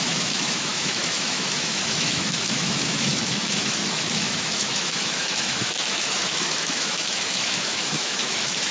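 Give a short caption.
Heavy rain pouring down onto pavement and parked cars: a steady dense hiss with countless small spattering drops.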